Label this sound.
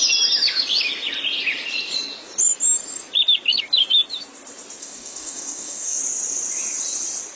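birds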